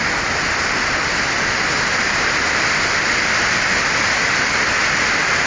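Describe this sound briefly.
Steady, even rushing of a tall mountain waterfall's falling water.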